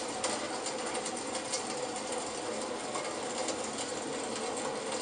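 Roll-In TF1420 vertical band saw running, its blade travelling steadily with an even mechanical whir and faint scattered ticks.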